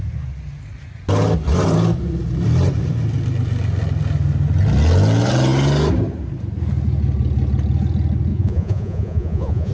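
Old car's engine revved hard in short bursts, then a long climb in revs about five seconds in as the car slides through snow, then running steadily at high revs.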